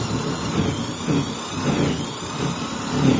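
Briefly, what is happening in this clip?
Drill turning a 6-inch Hole Dozer bi-metal hole saw as it grinds into the plastic wall of an ice chest.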